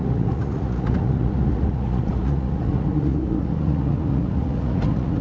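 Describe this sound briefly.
Car driving on a road, heard from inside the cabin: a steady rumble of engine and tyre noise.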